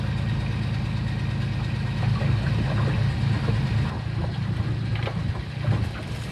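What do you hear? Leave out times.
Boat engine running with a steady low hum, heard from aboard.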